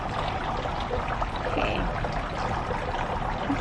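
Steady trickling, water-like noise with no clear breaks.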